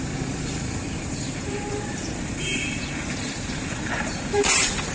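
A single sharp gunshot from a hunting gun about four and a half seconds in, fired at doves in a tree. Before it, only a faint steady outdoor background.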